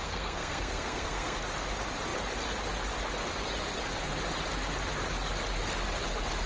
Montluel, Cours Condé, La Sereine